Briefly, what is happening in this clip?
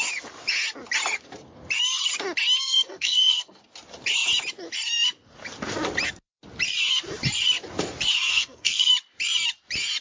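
Rat distress call from the FoxPro 'Vermin' predator call.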